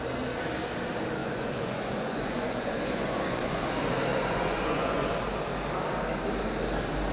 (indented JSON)
{
  "title": "cologne, alteburger wall, neues kunstforum - koeln, sued, alteburger wall, neues kunstforum 02",
  "description": "vernissagepublikum abends\nsoundmap nrw:\nsocial ambiences/ listen to the people - in & outdoor nearfield recordings",
  "latitude": "50.92",
  "longitude": "6.96",
  "altitude": "51",
  "timezone": "GMT+1"
}